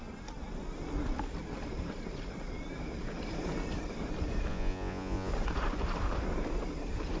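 Wind rushing over the camera microphone and mountain bike tyres rolling on a dirt trail, with scattered clicks and rattles from the bike; the rush grows louder about halfway through.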